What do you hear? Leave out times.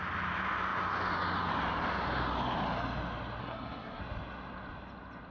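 Road traffic passing close on a highway.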